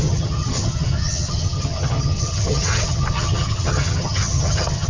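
Insects droning: one steady high-pitched whine, over a low rumble.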